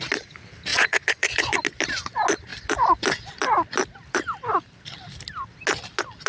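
Grey francolins calling: short falling chirps between about two and four and a half seconds in, among quick runs of sharp clicks, several a second.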